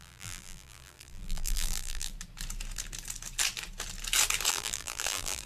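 A 2023 Panini Elite Extra Edition Baseball foil card pack being torn open and crinkled by hand. The wrapper crackles and rustles in a quick run of bursts, quiet at first and louder from about one and a half seconds in.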